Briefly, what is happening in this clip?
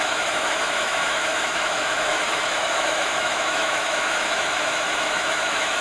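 Embossing heat gun running steadily, blowing hot air onto a candle to melt a napkin motif into the wax: an even, unbroken hiss.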